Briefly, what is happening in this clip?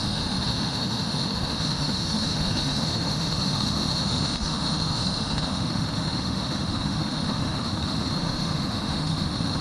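Model hot air engine running steadily, its flywheel spinning: a continuous mechanical running sound with a steady high hiss over it.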